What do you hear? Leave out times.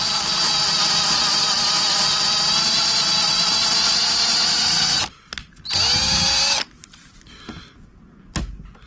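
Cordless drill drilling out a pop rivet that holds a car's number plate.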